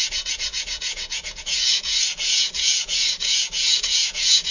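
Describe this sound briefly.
HAP40 steel knife blade drawn in rapid, rhythmic back-and-forth strokes across a coarse 120-grit Shapton Glass whetstone: gritty steel-on-stone scraping while sharpening the edge. The stone has been freshly flattened with a 140-grit diamond plate, and its surface still feels rough.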